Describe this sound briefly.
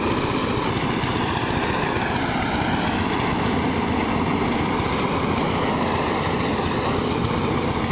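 Engine-driven rice thresher running steadily while rice stalks are fed into its drum: a loud, continuous mechanical drone whose pitch wavers slightly up and down.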